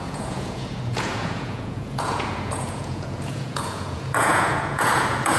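A table tennis ball bounced three times in quick succession, about half a second apart, each a sharp ping with a short ring, as a player readies to serve. A few much fainter taps come before.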